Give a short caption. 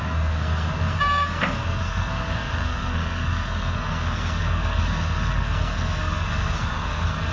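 Heavy diesel engines of a Caterpillar 320D excavator and dump trucks running steadily, the pitch swelling and easing now and then as they work.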